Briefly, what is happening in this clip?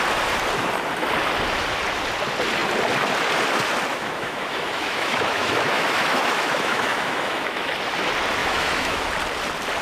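Small bay waves breaking and washing up a sandy beach.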